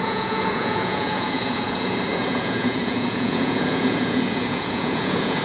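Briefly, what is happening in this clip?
WESTbahn Stadler KISS double-deck electric multiple unit passing close by at speed: wheels rolling on the rails with a steady high whine over the rolling noise.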